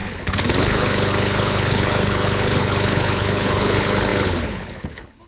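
125cc Briggs & Stratton single-cylinder engine on a walk-behind lawn mower running steadily at speed. It dips briefly in speed and picks back up sharply about half a second in, then winds down and stops near the end.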